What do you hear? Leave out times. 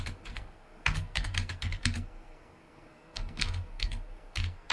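Computer keyboard typing in short bursts of keystrokes.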